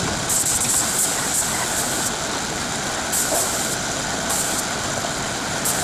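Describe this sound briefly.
Compressed-air paint spray gun hissing in short bursts, several times over, as the trigger is pulled and released, over a steady background noise.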